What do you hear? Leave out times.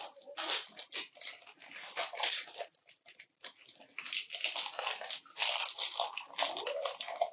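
Baking paper crinkling and rustling in irregular bursts as a rolled-out sheet of pastry dough on it is handled and turned over.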